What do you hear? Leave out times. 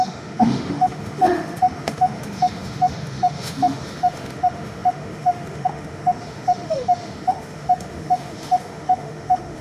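Birds calling.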